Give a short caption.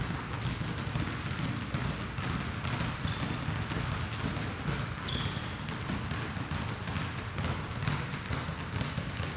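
Basketballs being dribbled on a gym court, the bounces overlapping in a dense, unbroken stream of thuds.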